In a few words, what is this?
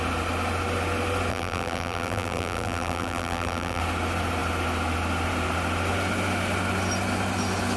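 heavy machinery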